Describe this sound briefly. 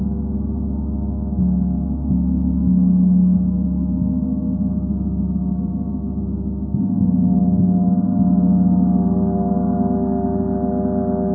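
Gong played in a long, continuous wash of many layered ringing tones, swelling and easing in loudness.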